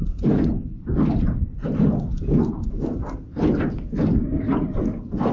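Small waves slapping against the side of the boat's hull in a run of dull thunks, about two a second.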